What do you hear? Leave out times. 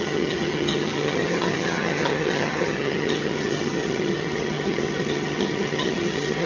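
Commercial gas wok burner running with a steady loud rumble, while a metal ladle scrapes and clanks against the wok as tomato and scrambled egg are stir-fried and tossed.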